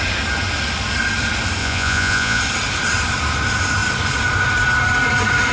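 Queensland Rail IMU three-car electric multiple unit approaching, its running noise slowly growing louder, with a faint steady high whine over a low rumble.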